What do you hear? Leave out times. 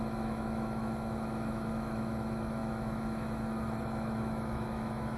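Electric water booster pump, a motor driving a brass pump head, running steadily with a constant hum and whir.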